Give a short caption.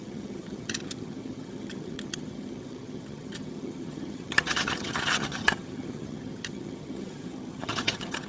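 Small plastic BeadOs beads clicking and rattling as fingers pick them out and press them onto a plastic pegboard template. The clicks come in several bursts of quick taps over a faint steady low hum.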